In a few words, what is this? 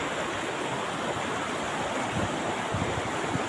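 stream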